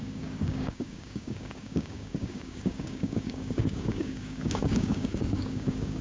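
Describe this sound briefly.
Steady low hum on an old newsreel soundtrack.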